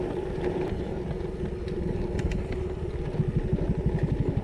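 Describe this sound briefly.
Mountain bike rolling along a rough gravel lane: steady tyre rumble and crunch over the stones, with the bike's frame and fittings rattling.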